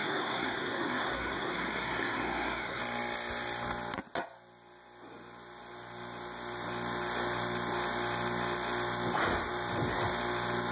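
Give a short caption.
Vacuum pump running steadily with a constant mechanical hum.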